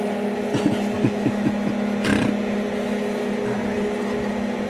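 Leather welding gloves and a welding helmet being handled: a few soft knocks, then a brief rustle about two seconds in, over a steady low machine hum.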